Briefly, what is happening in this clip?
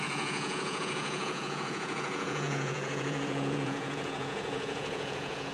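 Large-scale garden-railway train of tank cars rolling past on outdoor track.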